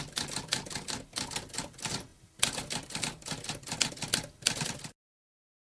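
Typewriter typing: rapid keystrokes in quick succession, with a brief pause about two seconds in, then stopping abruptly about four and a half seconds in.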